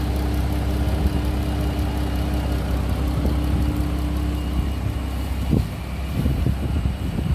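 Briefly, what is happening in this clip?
Chrysler 3.6-litre Pentastar V6 idling steadily under an open hood.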